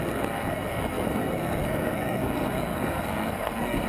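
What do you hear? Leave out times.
Mountain bike descending a dirt track at speed: a steady rush of wind buffeting the camera microphone over the rumble of the tyres on the dirt.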